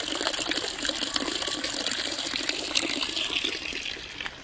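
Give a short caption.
A stream of water from a stone fountain spout splashing steadily into a stone basin.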